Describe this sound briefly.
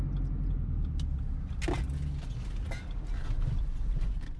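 Straight-piped Jeep SRT V8 exhaust while driving.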